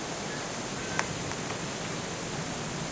Bunyi no.9 petir hujan outdoor
field-recording, lightning, nature, rain, thunder, weather